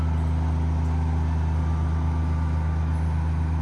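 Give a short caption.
Kubota KALWEY KR220 two-row combine harvester running steadily at a constant pitch, engine and machinery with no change in speed.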